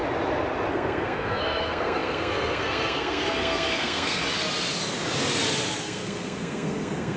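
Boeing 757-200 cargo jet passing low overhead on landing approach: the steady noise of its two Rolls-Royce RB211-535E4B turbofans, with a high whine that builds and then slides down in pitch as it goes over, about five and a half seconds in.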